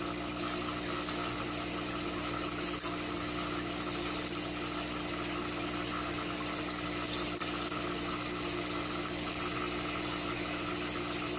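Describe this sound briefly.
Aquarium equipment running: an air stone bubbling and filter water trickling, over a steady electric hum.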